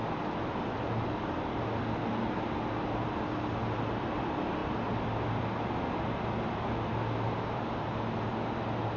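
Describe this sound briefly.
Steady engine noise: a constant low hum with a faint, even whine above it, holding the same level throughout without rising or fading.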